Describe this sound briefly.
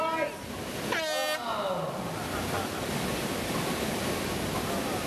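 Steady rush of pumped water jetting up a FlowRider barrel-wave machine's ride surface.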